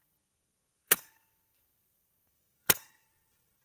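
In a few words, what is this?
air rifle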